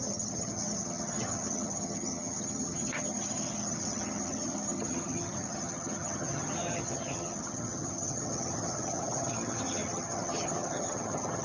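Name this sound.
insect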